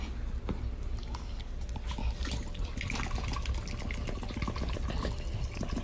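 Irregular wet clicks and rustling close to the microphone, over a low rumble of handling, as a hand rubs a black puppy's face and muzzle.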